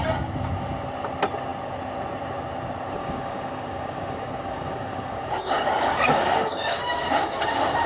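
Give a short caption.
Komatsu crawler dozer working under load as it drags a large plough through dry soil: diesel engine running and steel tracks clanking.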